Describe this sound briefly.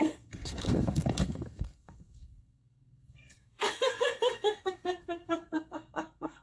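A woman laughing in a fit: two runs of rapid, high-pitched ha-ha bursts.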